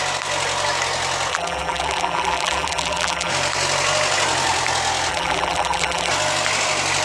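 Mini tractor's engine running steadily as it tows a trailer loaded with bricks. Sharp clicks come about once a second over the steady running.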